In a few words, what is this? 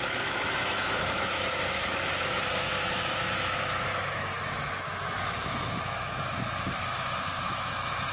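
tractor engine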